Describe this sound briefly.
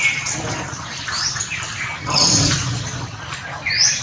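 Birds chirping in the trees.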